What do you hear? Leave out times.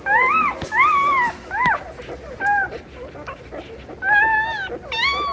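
Newborn F1 Labradoodle puppies squeaking and whimpering while they nurse.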